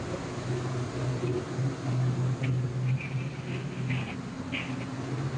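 Steady low machinery hum aboard a ship. A few faint short high chirps come in the middle.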